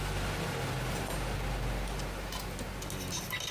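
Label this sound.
vehicle engine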